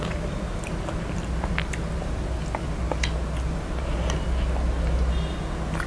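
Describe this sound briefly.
Close-miked eating sounds: fingers working fried fish and mixing rice with curry, and chewing, heard as scattered sharp crackles and clicks.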